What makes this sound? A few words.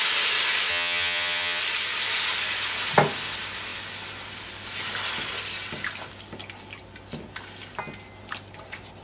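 cooking pot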